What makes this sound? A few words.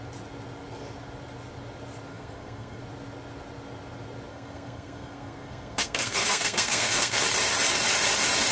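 arc welder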